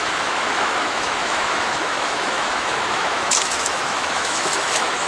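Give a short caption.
Steady rush of a flowing river.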